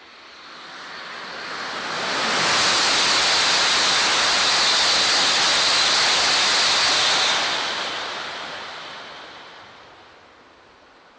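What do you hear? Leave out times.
E5 series Shinkansen train running through the station at speed without stopping.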